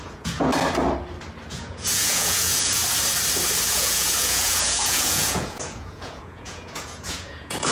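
Kitchen faucet running into a sink for about three and a half seconds, starting and stopping abruptly, after a brief knock about half a second in.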